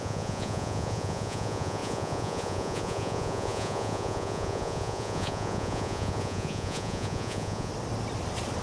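Outdoor ambience of wind and insects: a steady low rumble under a faint, even, high insect drone, with scattered faint ticks.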